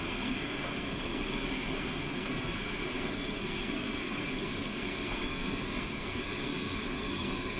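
Roborock S4 robot vacuum running with a steady whirring hiss as it drives onto its charging base, returning to dock at the end of a clean.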